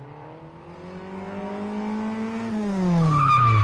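Car engine revving up, its pitch climbing for a couple of seconds and then falling away, as a tyre squeal starts about three seconds in and becomes the loudest part.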